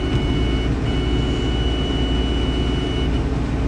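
Benchtop progesterone analyzer running a quick test: a steady hum with a thin, high-pitched whine that breaks off briefly about a second in and stops near the end.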